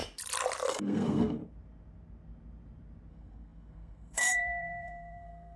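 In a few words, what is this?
glass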